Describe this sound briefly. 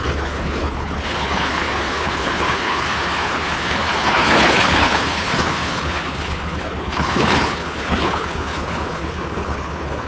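Sea surf breaking and washing up a sandy beach, coming in slow swells.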